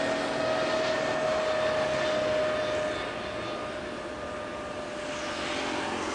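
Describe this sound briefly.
Jet airliner engines at takeoff thrust during the takeoff roll and climb-out: a steady, loud jet noise with a whine that slides slowly down in pitch as the aircraft passes and climbs away.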